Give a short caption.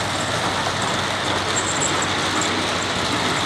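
Märklin HO model trains, the Big Boy 37990 among them, running on the layout's metal track.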